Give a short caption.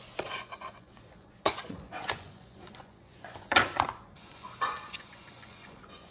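Paper and cardboard packaging of an Apple Watch being opened and handled: an irregular run of soft scrapes, rustles and small clicks as boxes and sleeves are slid, flexed and set down.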